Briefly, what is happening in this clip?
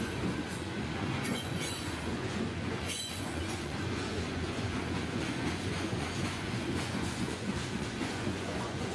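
A BNSF grain train rolling past: a steady rumble and rattle of wheels on rail.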